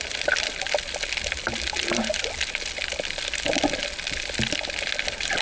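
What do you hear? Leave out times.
Water sloshing and gurgling around a snorkeller's camera.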